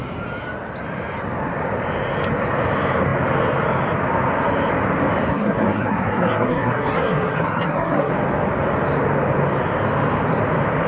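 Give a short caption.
Airbus A330 jet engines spooling up to takeoff thrust.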